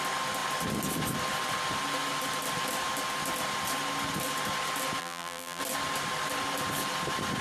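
Steady background hum with a faint high tone, with a few sharp clicks and faint rubbing as a rubber glazing gasket is handled and pressed into an aluminium window frame's channel.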